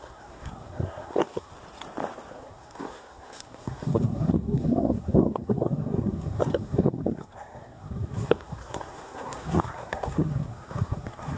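Footsteps crunching through dry sagebrush and brush, with twigs snapping and branches scraping past. Sparse at first, then louder and busier from about three and a half seconds in.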